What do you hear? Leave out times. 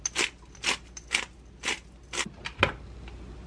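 Disposable pepper grinder being twisted.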